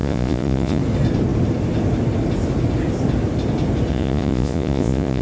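Steady low rumble of a ship under way: the engines' drone mixed with the wash of the hull through the sea, with a few faint ticks above it.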